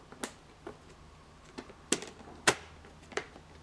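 Sharp plastic clicks and knocks, about six at uneven intervals with the loudest two a little past halfway, as hands press the rubber seal onto the top edge of a BMW E46 xenon headlight's plastic housing.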